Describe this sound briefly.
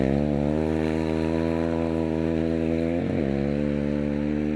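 Rally motorcycle engines revving and accelerating in several shots one after another, the pitch rising and falling with the throttle.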